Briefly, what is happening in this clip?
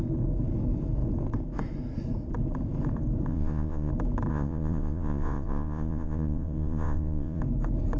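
Riding noise from a Scott X40 cross-country mountain bike rolling along a tarmac lane: a steady low rumble of wind on the microphone and tyres on the road, with frequent small clicks and rattles throughout.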